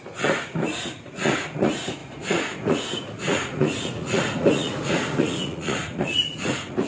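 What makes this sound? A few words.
foot pump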